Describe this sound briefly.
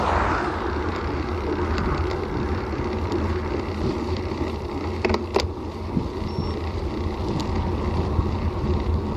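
Wind and road noise on a bicycle-mounted camera's microphone while riding at about 12 mph: a steady low rumble with scattered clicks and knocks as the bike rolls over the road surface.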